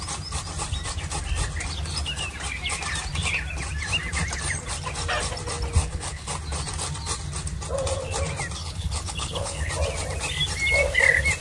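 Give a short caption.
Chickens clucking and calling over a steady low hum.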